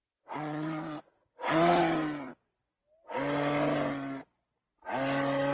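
Moose calling: four long, low calls of about a second each, the second one the loudest and rising then falling in pitch.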